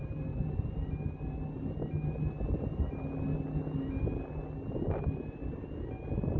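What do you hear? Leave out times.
Steady rumble and hum of the ferry's engines heard from the open deck, mixed with wind noise, with a faint whine that rises over and over.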